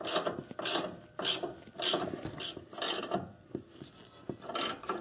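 Ratcheting wrench clicking in quick runs as the nut on a new front stabilizer link is tightened down. The clicks thin out after about three and a half seconds.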